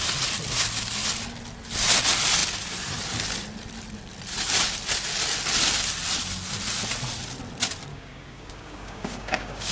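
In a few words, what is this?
plastic bag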